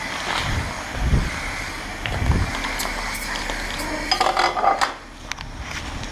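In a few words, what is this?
pressure washer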